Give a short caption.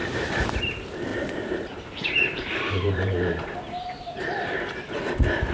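Birds chirping faintly.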